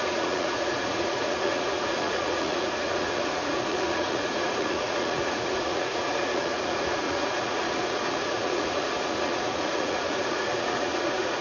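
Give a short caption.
Handheld hair dryer blowing steadily: an even rush of air with a constant whir from its motor and fan.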